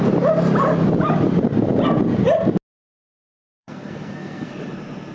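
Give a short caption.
Motorcycle engine running, loud.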